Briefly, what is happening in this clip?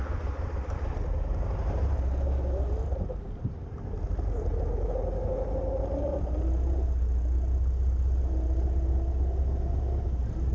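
Kawasaki Vulcan 1500 Nomad's V-twin engine running under way, with heavy wind rumble on the microphone. The engine note rises and falls as the speed changes.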